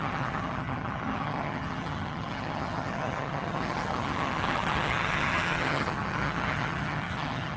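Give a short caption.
Boeing 787 Dreamliner on final approach, its jet engines making a steady rushing noise that swells and eases a little.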